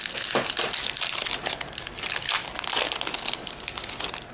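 Foil wrapper of a Pokémon TCG XY Flashfire booster pack crinkling and crackling in the hands as it is opened. The crackling is densest over the first three seconds and then thins out.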